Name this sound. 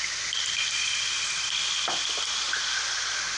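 liquid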